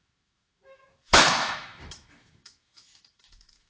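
A single pistol shot about one and a half seconds in: a sharp crack followed by a ringing decay that dies away over most of a second.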